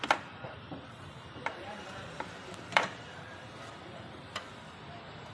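A handful of sharp metallic clicks and knocks at irregular intervals, from hand tools and metal parts being handled in a car's engine bay. The loudest comes about three seconds in.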